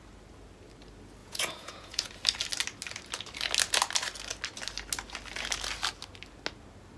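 Plastic wrapper of a Corny Big chocolate cereal bar being torn open and crinkled by hand: a run of crackling that starts about one and a half seconds in and lasts around four seconds, with a few last crackles near the end.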